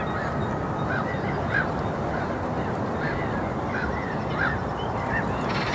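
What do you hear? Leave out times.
A flock of birds calling.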